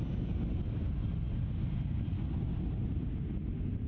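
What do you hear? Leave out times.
Airbus A321-231's IAE V2500 turbofan engines spooling up on the runway.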